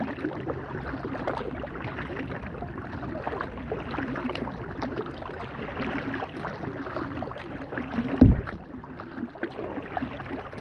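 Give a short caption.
Kayak paddle strokes on calm river water: a steady stream of small splashes and drips as the blades dip and lift.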